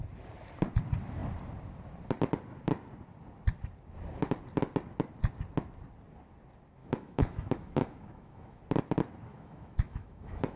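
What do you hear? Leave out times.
Aerial fireworks display: sharp bangs from shell bursts, many coming in quick clusters of several reports, with a lower rumbling haze between them.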